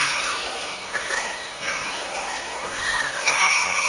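Children's high-pitched voices shouting and calling out at play, with no clear words.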